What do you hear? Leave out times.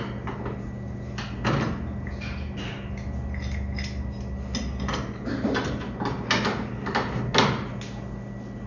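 Irregular metallic clanks and knocks of a wrench against a UTV's tie rod and front suspension parts as the tie rod is fitted and tightened, over a steady low hum.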